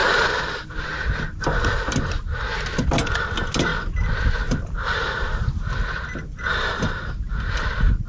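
A man panting hard and rhythmically, about one and a half breaths a second, from the strain of hauling in a hard-pulling fish, over a low steady rumble.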